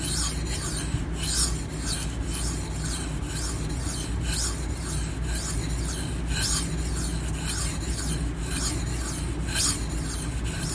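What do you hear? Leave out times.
Dalton 07 Militia knife blade being stroked back and forth on a wet Venev bonded diamond stone: a steady run of rapid, even scraping strokes, steel grinding against the abrasive.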